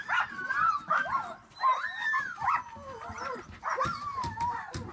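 Harnessed husky-type sled dogs yipping, whining and barking together, many overlapping high calls that slide up and down in pitch. This is the eager clamour of a team hitched and waiting to run.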